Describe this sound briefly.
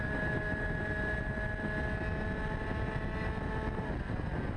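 Rotax Max 125cc two-stroke kart engine at racing speed, heard onboard.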